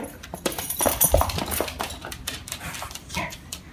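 Small Papillon dogs moving about excitedly on a hardwood floor: a rapid run of claw clicks and scrabbles, with a brief bright rattle about a second in.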